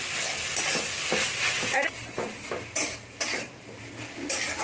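A metal spatula stirs a grated carrot-and-coconut filling in an aluminium kadai, with a faint frying sizzle under the first two seconds. After that come separate scrapes of the spatula against the pan, about one or two a second.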